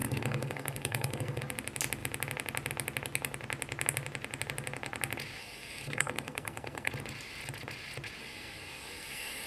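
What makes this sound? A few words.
hot metal ball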